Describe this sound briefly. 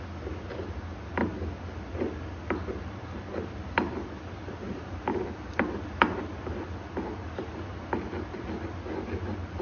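Stone pestle mashing and grinding cooked mango pulp in a stone mortar.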